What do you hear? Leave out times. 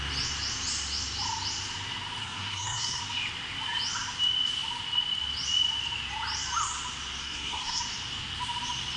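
Several small forest birds calling.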